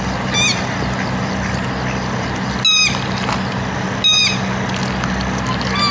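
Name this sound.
duck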